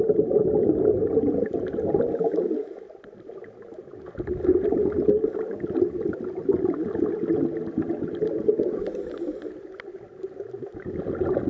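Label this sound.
scuba bubbles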